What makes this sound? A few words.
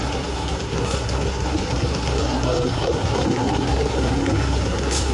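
combine harvester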